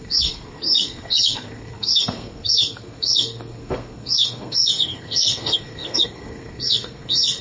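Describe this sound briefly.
Newly hatched Silkie chicks peeping.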